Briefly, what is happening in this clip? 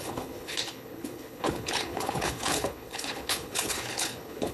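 Sheet-metal back lid of a video mixer being worked loose and lifted off its chassis: a quick, irregular run of small clicks and taps throughout.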